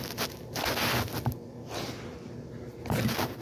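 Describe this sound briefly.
A phone being handled and set down on the carpet close to its own microphone: bursts of rubbing and scraping, with three sharp knocks.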